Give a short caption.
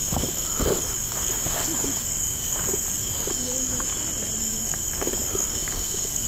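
Steady high-pitched drone of an insect chorus.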